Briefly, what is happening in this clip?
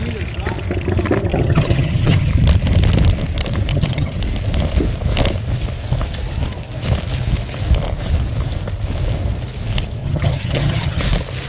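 Mountain bike riding a dirt trail covered in dry leaves: tyres rolling over leaves and ground with a steady rumble of wind on the microphone, and scattered knocks and rattles from the bike over bumps.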